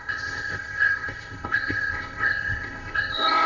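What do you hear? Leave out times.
Budd Rail Diesel Car's air horn sounding the grade-crossing signal: two long blasts, a short one and a long one. Between the first two blasts the railcar passes close by, its engine and wheels rumbling and clattering over the rails.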